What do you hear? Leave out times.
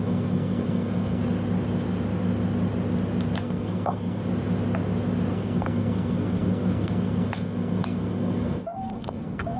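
Steady mechanical hum of kitchen machinery.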